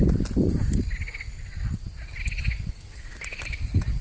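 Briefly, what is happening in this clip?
Footsteps walking on a dirt path.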